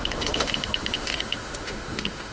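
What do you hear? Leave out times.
Vehicle road noise fading as the vehicle slows.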